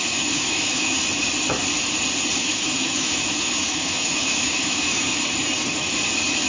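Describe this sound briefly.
Horizontal band sawmill running and cutting lengthwise through a neem log: a steady, loud machine noise with a high ring from the band blade in the wood.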